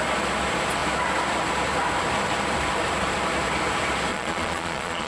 台板產業道路, Daren Township, Taitung County - On the bridge
On the bridge, traffic sound, Dog barking, Bird call, Stream sound
Zoom H2n MS+XY
Taitung County, Taiwan, 13 April 2018